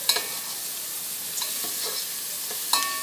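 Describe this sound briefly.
Curry leaves, ginger-garlic and green chillies sizzling in hot oil in a rice cooker's metal inner pot, with a steady hiss. A wooden spatula stirs them, scraping and knocking against the pot at irregular intervals, some knocks making the pot ring briefly.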